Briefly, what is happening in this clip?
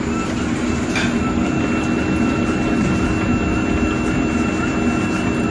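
Welly S-3 grain-puffing extruder running at start-up, its motor and feed screw turning with a steady mechanical hum.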